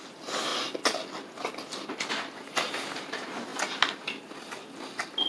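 Close-up eating of crispy fried chicken: the crunchy breaded crust crackling in irregular sharp clicks as it is bitten and chewed, with a brief high squeak near the end.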